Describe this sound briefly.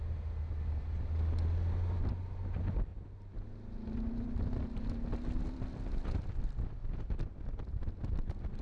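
Open buggy driving, its engine running under heavy wind buffeting on the microphone.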